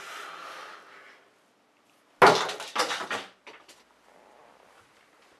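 A sudden loud crash about two seconds in, followed by about a second of clattering that dies away, as of something being smashed or knocked over. A soft rushing noise comes before it.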